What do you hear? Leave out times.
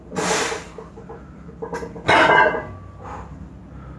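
A man grunting and exhaling forcefully under the strain of heavy hex bar deadlift reps at 140 kg. Several short, separate strained grunts and sharp breaths, with quiet between them.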